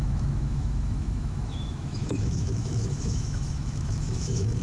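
Steady low rumble of wind buffeting the microphone. About two seconds in comes a single sharp click as a fishing rod is swung up to set the hook on a bass, followed by a high hiss for a couple of seconds.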